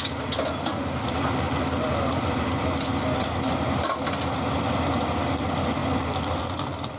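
Modified 4x4 pulling truck's engine idling steadily at the end of its pull, loud and low-pitched.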